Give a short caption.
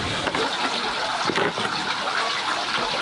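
A cleaver chopping through a pumpkin onto a wooden chopping block.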